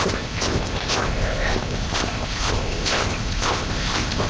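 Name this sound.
footsteps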